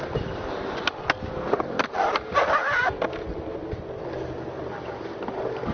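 Skateboard wheels rolling on smooth concrete, with a few sharp clacks of the board between about a half and one and a half seconds in and a louder, rougher stretch near the middle.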